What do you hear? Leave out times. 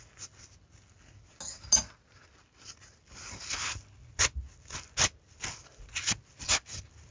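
Gloved hands rubbing a rusty pocket knife blade.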